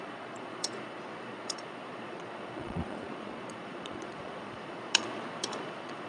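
Scattered keystrokes on a computer keyboard: a few sharp, separate clicks at an uneven pace over faint background hiss, with one soft low thump about three seconds in.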